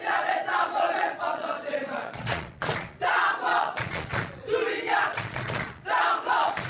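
A group of boys chanting and shouting together, with rhythmic banging of hands on the changing-room wall and wooden bench starting about two seconds in, in clusters of quick thuds between the chanted lines.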